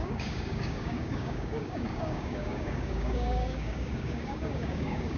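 City street traffic: vehicle engines and tyres making a steady low rumble, swelling for about a second around the middle as a heavy vehicle goes by, with faint voices of people nearby.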